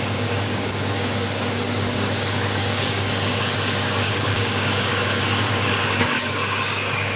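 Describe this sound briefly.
Espresso machine running with a steady low hum under a hiss, and a faint whistle that slowly falls in pitch.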